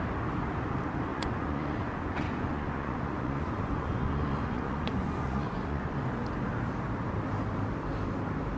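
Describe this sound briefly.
Steady drone of city traffic.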